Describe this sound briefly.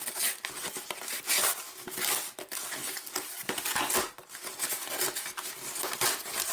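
Corrugated cardboard shipping box being torn open by hand: repeated irregular rustling, scraping and ripping of cardboard and packing tape.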